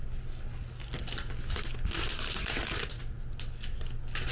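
Thin plastic protective film being peeled off a smart display's screen, crinkling and rustling, loudest about two seconds in and dying down with a few small clicks near the end.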